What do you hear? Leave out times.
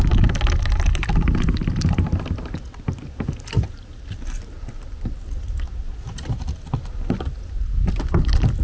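Ducklings pecking chopped onion from a plastic bowl and dabbling at a waterer: scattered bill taps and small wet splashes over a low rumble.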